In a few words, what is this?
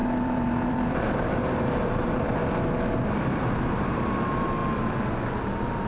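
car engine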